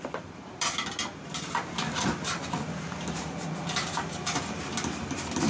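A screwdriver levering a push-fit control knob off a stainless-steel gas stove panel: metal scraping and clicking against the steel and the knob. The run of sharp clicks and scrapes starts about a second in.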